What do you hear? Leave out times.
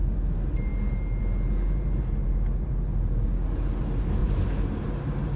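Car engine and road noise heard from inside the cabin, a steady low rumble with an engine hum.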